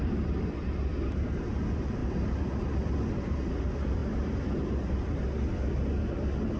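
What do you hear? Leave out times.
Steady road and engine noise of a moving car, heard from inside: a constant low rumble with no breaks.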